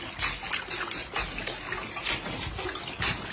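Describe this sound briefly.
Water sloshing back and forth in a glass fish tank and splashing over its rim as the tank is shaken by an earthquake, in many irregular splashes.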